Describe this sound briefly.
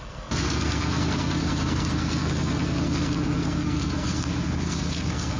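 An engine running steadily.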